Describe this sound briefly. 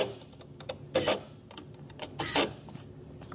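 Cordless drill with a socket bit driving in the screws that hold a 6x8 door speaker, run in a string of short trigger bursts, about ten in all.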